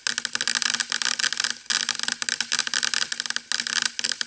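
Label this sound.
firework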